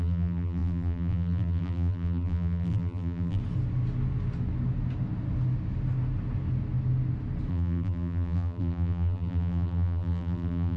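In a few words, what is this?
rifle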